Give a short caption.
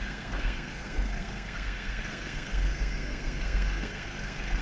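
Go-kart engine running on track, its pitch rising and falling, with a steady low wind rumble on the microphone.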